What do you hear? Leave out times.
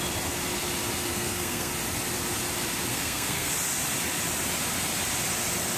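SYY-350 tunnel-type crate washer running: a steady hiss of its water spray jets over a steady hum from its pump.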